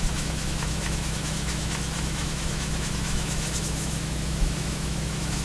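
Soapy fingers rubbing over orchid leaves and in between them: a quick, repeated soft rubbing of about three to four strokes a second, easing off near the end.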